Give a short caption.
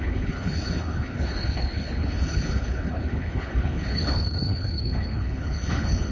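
A train of empty covered hopper grain cars rolling past close by: a steady, loud rumble and rattle of steel wheels on rail.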